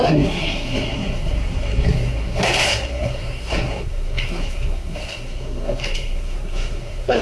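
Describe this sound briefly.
Footsteps on a debris-strewn floor with scattered knocks and scrapes as doors and objects are handled in a small room.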